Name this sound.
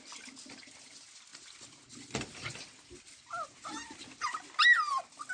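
puppy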